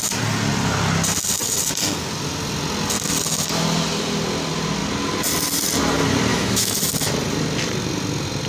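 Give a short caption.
Stick (arc) welder laying short tack welds on a steel sliding-gate latch.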